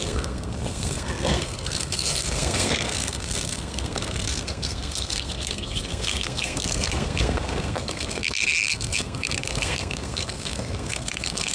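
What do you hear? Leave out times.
Crisp snaps and rustles of a small knife cutting through young sea kale stalks, with leaves brushing, over a low rumble of wind on the microphone.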